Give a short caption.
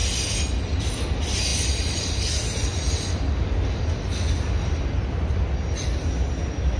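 A freight train of multilevel autorack cars rolls past with a steady rumble of steel wheels on rail and a high wheel squeal.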